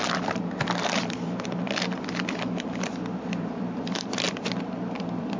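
Plastic accessory bags crinkling and rustling in short crackles as they are handled, over a steady low hum from an air conditioner.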